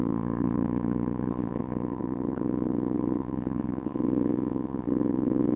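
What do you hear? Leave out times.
Dirt bike engine running under way, heard from the rider's seat.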